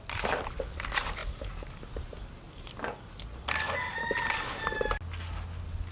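A rooster crowing twice: one call about halfway through, and a second that starts near the end, falling in pitch. Before the first crow there are soft knocks and clicks of raw chicken pieces being mixed by hand in a pot.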